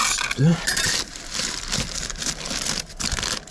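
Plastic bag of dry hydraulic-plug cement powder crinkling and rustling as it is handled and opened, with one sharp click about halfway.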